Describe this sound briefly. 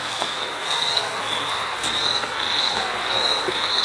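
A chorus of frogs calling.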